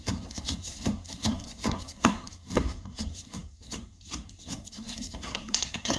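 Hands in disposable plastic gloves unscrewing a plastic toilet-seat fixing nut: irregular rubbing and short clicks of plastic on plastic, with crinkling of the gloves.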